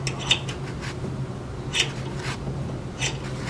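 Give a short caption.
Hand tap cutting threads into a drilled pin hole in a coolant fitting, turned by a T-handle tap wrench.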